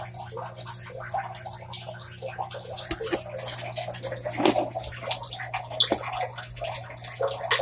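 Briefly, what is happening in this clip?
Gold tegu chewing a fish tail: a dense run of small, irregular clicks and crunches over a low steady hum.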